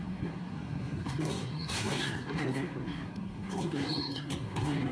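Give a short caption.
Doosan crawler excavator's diesel engine running while its steel tracks clank and knock on the trailer ramps as it is driven off a lowbed trailer.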